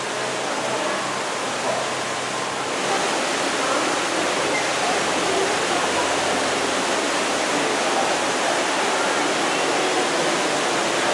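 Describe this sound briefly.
A tall underground cave waterfall.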